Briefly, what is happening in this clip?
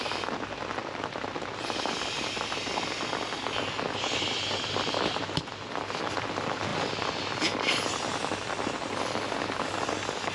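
A man blowing by mouth into the valve of an inflatable catfish buoy.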